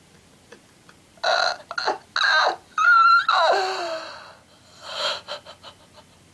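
A man wailing in mock grief: a few short gasping sobs, then a long cry that falls in pitch about three and a half seconds in, and a softer sob near the end.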